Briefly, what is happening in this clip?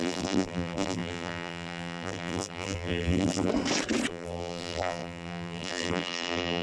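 Workshop clatter: scattered clinks and knocks of metal tools and parts.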